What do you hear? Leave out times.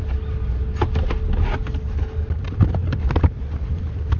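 Plastic pillar trim panel in a Volkswagen Passat wagon being pushed and worked onto its retaining clips.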